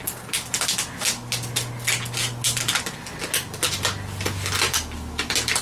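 Small plastic snack packet crinkling and being pulled open by hand, a dense, irregular crackle of the wrapper.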